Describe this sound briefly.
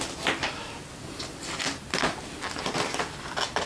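Vinyl wrap film and its backing paper being handled and peeled off a panel: irregular crinkles, crackles and taps of plastic film and paper, with no steady rhythm.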